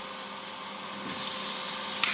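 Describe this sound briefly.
Sliced onions sizzling in a stainless steel frying pan, stirred with a spatula that scrapes and knocks against the pan, over a steady electric hum.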